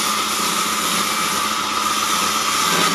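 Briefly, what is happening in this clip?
Sawmill band saw running steadily with a constant high whine while a log is pushed through the blade.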